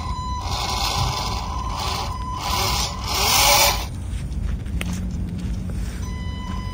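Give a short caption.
Small electric motor and gearbox of a radio-controlled scale truck whirring in bursts, cutting off abruptly several times and starting again as the throttle is worked.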